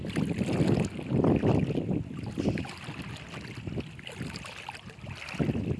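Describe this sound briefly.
Wind buffeting the microphone in irregular gusts, with water swishing and splashing as legs wade through shallow floodwater.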